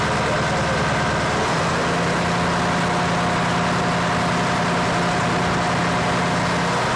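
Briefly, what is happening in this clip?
Fire truck's engine running steadily and loudly, its pitch stepping up and down a few times as it powers the aerial ladder.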